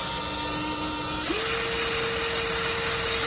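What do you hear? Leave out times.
Electric motors of a remote-control toy excavator whining as the boom, arm and bucket move. Each run starts and stops, and the pitch steps up and slides back down as the motors strain and ease off.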